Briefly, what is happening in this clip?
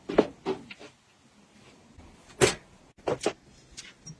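A string of sharp knocks and clicks from objects being handled in a room, about a dozen in all.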